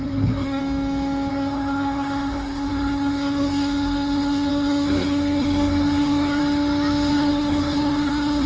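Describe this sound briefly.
Antonov An-2's electric inertia starter winding up: a steady whine that rises slowly in pitch.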